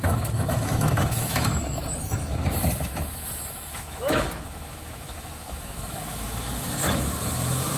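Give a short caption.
CNG-powered McNeilus rear-loader garbage truck working its packer.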